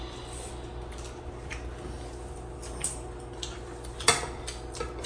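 Spoons and other utensils clinking now and then against plates and bowls during a meal. There is a louder clink about four seconds in.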